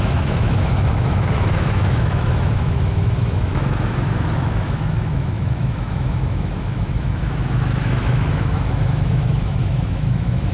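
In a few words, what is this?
background rumble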